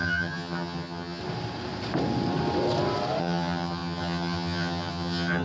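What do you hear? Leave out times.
Four-shaft industrial shredder running, its toothed cutter shafts grinding and tearing through paper waste in a steady mechanical din.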